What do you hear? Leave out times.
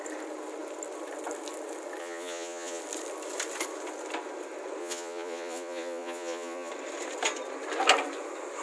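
Steady running noise of a JCB 3DX backhoe loader's engine, with crackling and small knocks of soil and clods pouring from its bucket.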